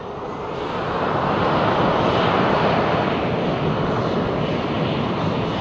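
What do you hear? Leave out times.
Jet airliner's engines.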